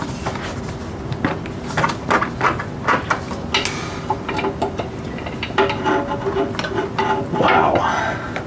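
Irregular light clicks and metallic clinks of hand tools being picked up and handled, as a pry bar is fetched, over a faint steady hum.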